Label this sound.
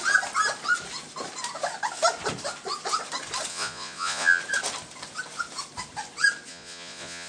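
puppy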